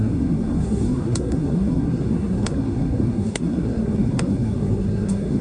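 Steady low roar inside a jet airliner's cabin as it descends to land: engine and airflow noise, with a few faint clicks.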